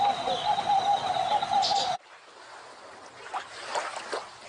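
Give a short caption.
Outdoor bird calls over a steady, wavering chorus, with a few short chirps.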